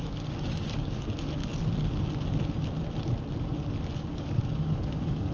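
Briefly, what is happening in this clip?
A Dacia Duster 1.3 TCe 4x4 driving at speed: a steady rumble of road and tyre noise with low engine hum.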